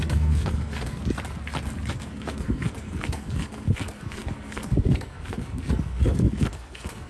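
Running footfalls on a paved street: a steady run of short, repeated steps from two runners jogging, with the camera moving along with them.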